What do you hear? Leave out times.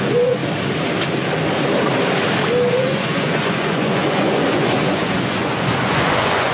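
Sea water rushing and splashing along the hull of a Sabre 36 sailboat as it sails hard upwind through short, choppy seas, with wind buffeting the microphone.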